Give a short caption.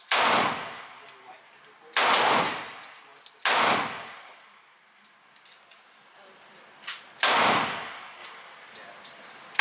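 Glock 30S .45 ACP pistol fired one-handed, about nine single shots at an unhurried pace.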